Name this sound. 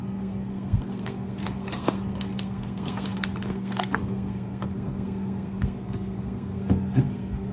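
knife chopping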